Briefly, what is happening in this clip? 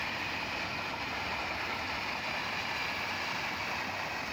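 Freight train hopper wagons rolling past on the rails, a steady rumble with a bright hiss from the wheels.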